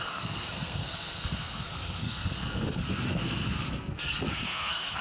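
Small RC quadcopter's electric motors and propellers whining, several high tones gliding up and down as the throttle changes. The whine cuts out briefly about four seconds in, then picks up again. Wind rumbles on the microphone underneath.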